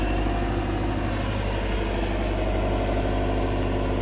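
Diesel engine of a Caterpillar wheeled excavator idling steadily, an even, unchanging hum.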